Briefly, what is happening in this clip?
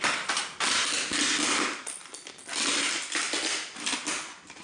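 Cowboy boots stomping and grinding model train buildings underfoot: near-continuous crunching and crackling of small pieces breaking and scraping together, with short pauses between bouts.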